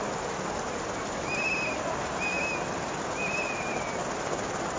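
Steady hubbub of a crowd and street on a wet square, with three short trilled whistle blasts between about one and a half and four seconds in.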